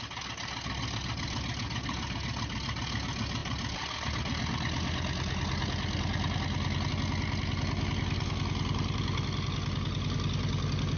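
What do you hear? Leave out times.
Grumman TBF Avenger's Wright R-2600 fourteen-cylinder twin-row radial engine starting from cold.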